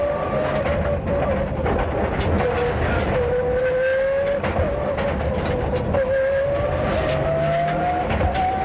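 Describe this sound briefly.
Rally car engine pulling hard through the gears, its pitch climbing and dropping back at each gear change, heard from inside the cabin. Gravel clatters against the car with frequent sharp clicks.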